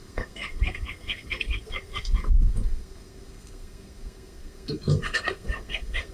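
Quick runs of light clicks and scratches from a precision screwdriver and tiny screws being worked into a phone's frame, with a soft thump about two and a half seconds in and another near five seconds.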